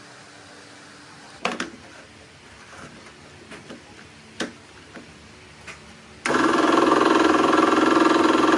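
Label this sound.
air compressor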